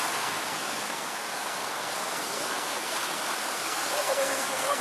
Scheveningen - zout water op Scheveningen